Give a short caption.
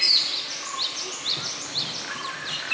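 Forest birds calling, barbets among them: overlapping whistled calls over a steady background.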